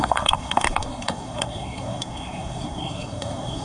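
Sharp clicks and knocks of a drinks cooler being rummaged through, a quick run in the first second and a half, then only a steady low outdoor background.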